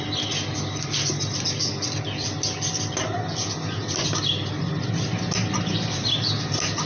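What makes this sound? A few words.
scissors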